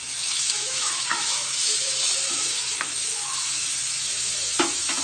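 Chopped onions sizzling in hot oil in a non-stick kadai, stirred with a spatula that knocks against the pan a few times. The frying hiss cuts off suddenly near the end.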